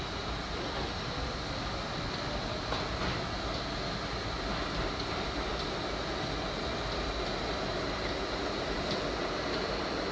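R32 subway train running through a tunnel with a steady rumble and rattle of wheels on rail. A whine rises in pitch during the first couple of seconds as the train gathers speed out of the station.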